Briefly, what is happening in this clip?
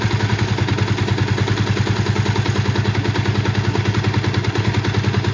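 Yamaha Vixion's single-cylinder four-stroke engine idling steadily with a clattering tick, the noisy ('brisik', 'kretek-tek') engine the owner wants to cure.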